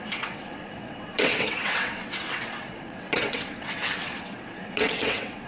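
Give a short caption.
Ice cubes dropped one by one into a cup of iced coffee, each landing with a sharp clink.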